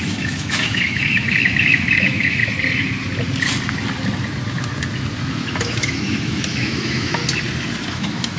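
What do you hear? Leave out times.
Birds chirping on and off over a steady low hum.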